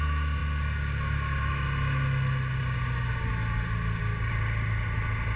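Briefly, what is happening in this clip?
Honda Transalp 650's V-twin engine running steadily as the motorcycle is ridden, engine speed rising and falling a few times.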